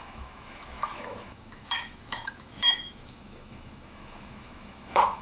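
Metal spoon clinking against a ceramic bowl: a quick run of sharp, ringing clinks in the middle, with a few soft knocks around them.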